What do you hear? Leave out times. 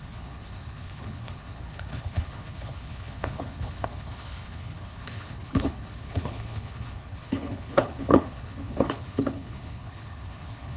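Rolls of washi tape being handled and stacked.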